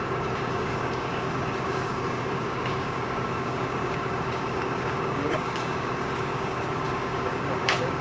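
Fire engine pump running with a steady drone and hum, with a few sharp cracks from the burning mobile home, two of them close together near the end.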